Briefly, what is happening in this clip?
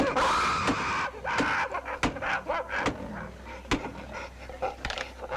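Animals growling and snarling as they fight, mixed with men's shouts.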